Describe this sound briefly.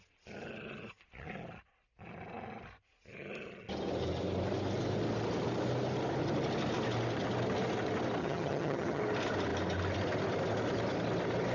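A dog barking in about six short bursts.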